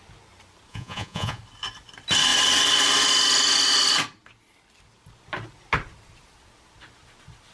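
Cordless drill running a Milwaukee 1/2-inch Diamond Plus hole saw into wet granite countertop: one steady high-speed burst of about two seconds, starting nearly two and a half seconds in. A few knocks and clicks come before and after it.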